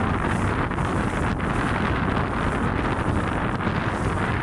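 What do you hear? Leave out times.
Steady, loud wind noise buffeting the microphone aboard a boat on choppy open water, with the boat's own running and water noise underneath.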